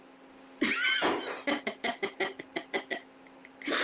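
A person's short run of laughter: a breath-like start, then about six quick chuckling pulses a second that fade out after a couple of seconds.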